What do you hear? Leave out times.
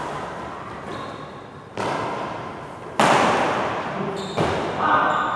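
Badminton rackets striking the shuttlecock in a doubles rally.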